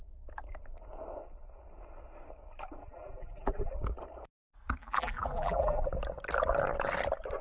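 Muffled water sound recorded by a submerged action camera: gurgling and sloshing with a low rumble and scattered knocks. It drops out for a moment a little past halfway, then comes back louder and busier.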